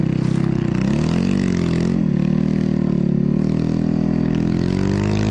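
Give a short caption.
Snow bike's motorcycle engine running hard as it is ridden, revving up and down over and over.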